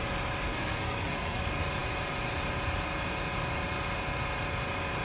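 A TTC subway train standing still at a station platform, its onboard equipment humming steadily: several steady tones over a hiss and a low rumble.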